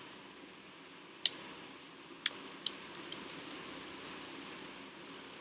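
Computer keyboard keystrokes: a single key click about a second in, another a second later, then a quick run of about eight keystrokes, over a faint steady background hiss.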